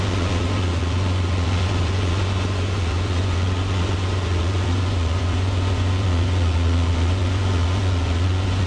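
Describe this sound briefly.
Cessna 150's Continental O-200 four-cylinder engine and propeller running steadily at climb power after a go-around, heard inside the cabin as an even low drone.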